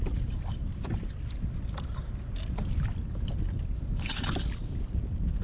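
Wind buffeting the microphone with a steady low rumble, and choppy water slapping against a kayak's hull in many small sharp splashes. A brief louder rush of noise comes about two-thirds of the way through.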